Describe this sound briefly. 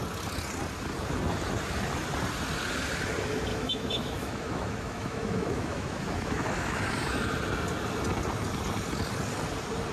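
Road traffic noise heard from a moving vehicle: a steady engine hum under a constant rush of tyre and wind noise, with motorcycles and other vehicles passing close by.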